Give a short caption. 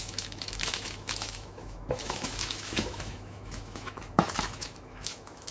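Plastic protective film and packaging crinkling and rustling as an Apple Wireless Keyboard still sealed in its wrap is handled and set into its box.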